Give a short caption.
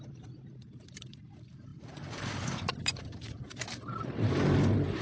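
A motor vehicle passing by.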